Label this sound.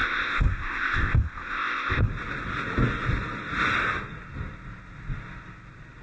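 hiss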